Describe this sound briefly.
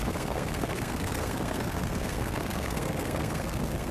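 Steady rotor and engine noise of a helicopter, as heard from aboard while filming.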